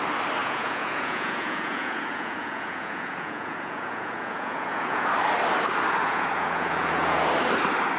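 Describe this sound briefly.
Road traffic from a multi-lane city road: a continuous hum of tyres and engines, swelling and fading as cars pass one after another.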